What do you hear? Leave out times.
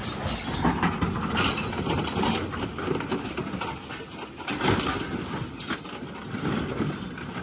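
Caterpillar excavator running under load while its bucket and thumb grab, crush and drag an old car body.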